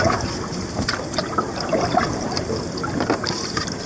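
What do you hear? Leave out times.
Canoe paddling: a wooden paddle dipping and pulling through the water, with irregular small splashes and drips and an occasional sharp knock.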